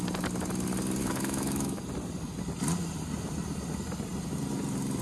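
Yamaha XS850 cafe racer's three-cylinder engine running steadily while the bike cruises past. It eases off slightly about one and a half seconds in, with a brief rise in pitch about a second later.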